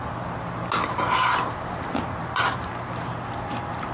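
A metal spoon clinking sharply against a bowl twice, with a short scrape of the spoon across the bowl between the clinks.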